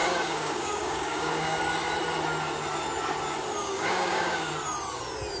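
Corded electric blower switched on and running with a steady whine as it blows dust off a gas heater's plastic mesh filter. About three and a half seconds in it briefly revs up, then it winds down with a falling whine near the end.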